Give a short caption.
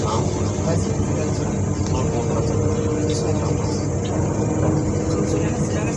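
Z2N double-deck electric multiple unit Z 20834 standing still with its onboard equipment running: a steady hum carrying a few held tones.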